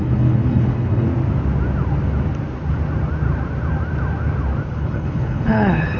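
Steady low outdoor rumble, with a faint run of short falling chirps in the middle. Near the end a person breathes out hard with a short voiced 'hoo' that falls in pitch, cooling her mouth after eating something very spicy.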